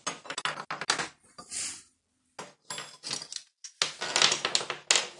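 Wooden file handles and steel files clattering and knocking against a wooden workbench top as they are gathered and laid down, in quick runs of sharp clicks with a brief scrape about one and a half seconds in.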